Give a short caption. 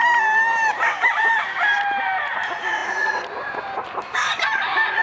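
Many roosters crowing across the yard, their crows overlapping one after another with hardly a pause.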